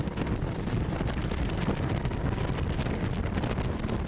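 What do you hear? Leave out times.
Go-kart motor running hard, its note wavering up and down, mixed with wind noise on the head-mounted camera's microphone.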